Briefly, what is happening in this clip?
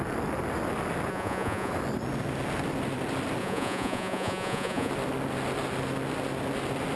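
Heavy wind rushing over the microphone of a GoPro carried on a radio-controlled aircraft in flight.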